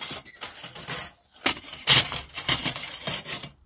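Thin hinged steel plates of a Lixada folding wood stove clacking and scraping against each other as they are folded together by hand, with a run of sharp metal clicks.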